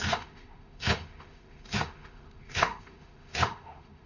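Knife chopping fresh coriander on a wooden cutting board: five even chops, a little under one a second.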